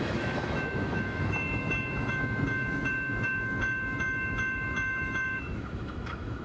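Grade-crossing warning bell ringing at about three strikes a second, then stopping about five and a half seconds in, over the rumble of a passing train.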